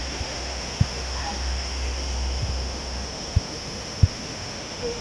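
Steady outdoor ambience, an even high hiss over a low rumble, with a few soft thumps of footsteps on a forest path.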